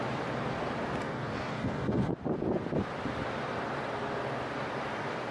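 Wind buffeting the camera microphone as a steady rushing noise, with a short cluster of louder thumps about one and a half to two and a half seconds in.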